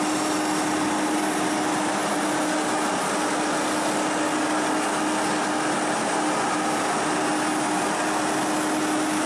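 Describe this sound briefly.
CNC router's HSD spindle running and its bit engraving a design into an MDF board.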